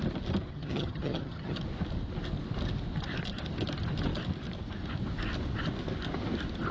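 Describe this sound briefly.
Dog sled running behind its team over snow: a steady rushing scrape of the runners and wind buffeting the microphone, with many short, quick sounds from the dogs, likely panting.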